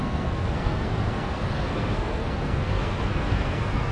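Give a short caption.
City street traffic: a vehicle engine running steadily close by, its low hum over the general noise of traffic, with a few faint clicks.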